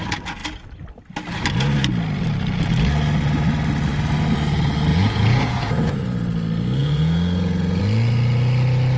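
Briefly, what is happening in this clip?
Small 6 hp outboard motor on an inflatable dinghy being pull-started.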